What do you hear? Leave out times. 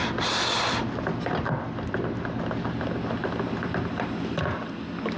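Hand screwdriver driving screws into a white plastic vacuum-cleaner housing part, with scattered clicks and a few longer scraping stretches as the plastic parts are handled. A steady low hum runs underneath.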